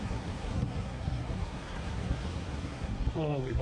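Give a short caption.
Surf washing in over rocks and sand at the water's edge, a steady rush, with heavy wind buffeting on the microphone.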